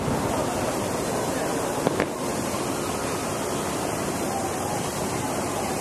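Aerial firework shells bursting: two sharp bangs, one at the start and one about two seconds in, over a steady rushing noise.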